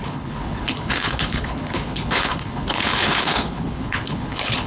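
A plastic snack-chip bag crinkling in a few short bursts as a hand reaches in and pulls out a chip.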